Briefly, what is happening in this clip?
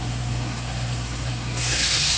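Onion, peppers and jalapeno frying in a skillet.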